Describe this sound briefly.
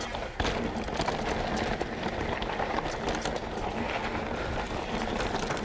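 Mountain bike descending a dirt singletrack: knobbly tyres rolling over the trail as a steady rushing noise, with frequent knocks and rattles from the bike over bumps and roots.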